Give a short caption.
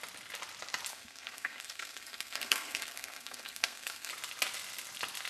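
Bass fillet frying skin-side down in hot oil in a frying pan: a steady sizzle full of small crackling pops.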